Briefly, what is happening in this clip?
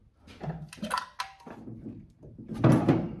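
Clunks and rattles of hand tools and wiring being worked loose in a car's engine bay.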